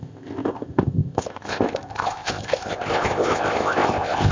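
Hands sloshing and scrubbing muddy plastic toys in a basin of water: a few light knocks at first, then continuous splashing and sloshing from about one and a half seconds in.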